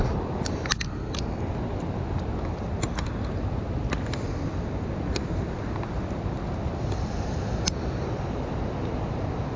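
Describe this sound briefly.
Steady low rushing of fast river water below a dam.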